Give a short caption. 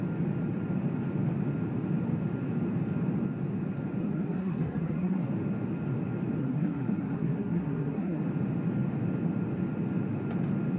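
Boeing 787-8 cabin noise in flight: a loud, steady rushing hum of airflow and engines, with a faint steady whine above it.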